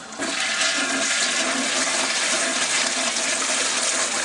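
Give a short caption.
TOTO toilet flushing after its lever is pulled.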